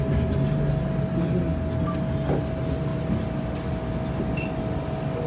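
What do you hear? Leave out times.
Steady room hum with one constant tone over a low rumble.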